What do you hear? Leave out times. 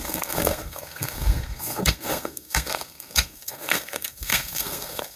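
Footsteps crunching over dry leaves, twigs and pine needles on a forest path, with irregular sharp crackles.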